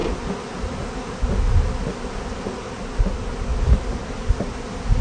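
A mass of honeybees in flight buzzing steadily around a colony being disturbed and moved out of its nest. Low rumbles come and go now and then.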